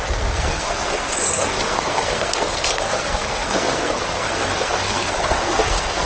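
Rushing water of a small brook swollen in flood, flowing fast and steadily, with a couple of faint clicks near the middle.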